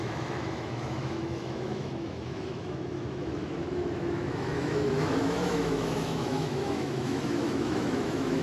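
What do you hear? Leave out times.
Engines of a field of wingless open-wheel dirt-track race cars running as the pack circles the oval.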